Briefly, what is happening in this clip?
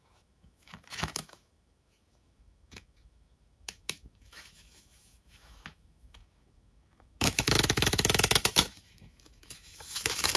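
A new deck of Good Pals Chancers paper playing cards and its tuck box handled, with small clicks and several rustling bursts.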